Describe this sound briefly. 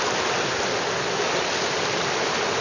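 Fast river rapids rushing steadily, a dense, unbroken wash of whitewater.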